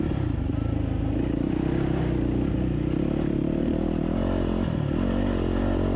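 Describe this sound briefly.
Motocross motorcycle engines running hard, with the engine note rising and falling as the bikes rev.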